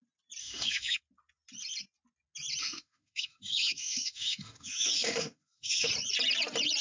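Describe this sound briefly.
Budgerigars chirping and chattering in quick short calls, several birds at once.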